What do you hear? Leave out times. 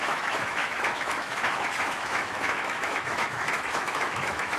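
Audience applauding.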